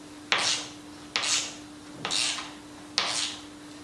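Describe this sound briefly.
Bolt being tightened through a wooden rubbing strake into a boat hull.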